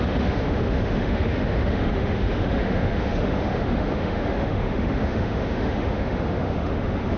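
Steady wind noise on the microphone, a low rumble with a hiss above it that holds even throughout.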